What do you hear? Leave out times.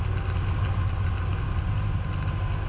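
Cessna 172's engine and propeller droning steadily, heard inside the cabin, through final approach and touchdown.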